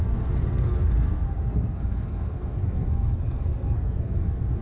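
Vekoma Boomerang roller coaster lift running as the train is hauled backward up the station-side lift spike: a steady mechanical rumble with a faint hum.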